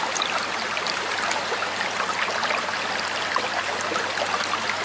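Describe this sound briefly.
Shallow river flowing over rocks: a steady rush of water with many small splashes and trickles throughout.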